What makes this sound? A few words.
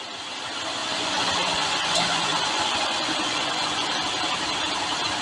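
car engine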